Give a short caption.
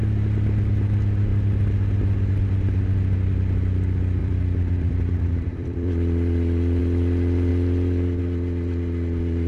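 2009 Honda CBF1000's inline-four engine pulling along the road under way. Its note rises gently in pitch.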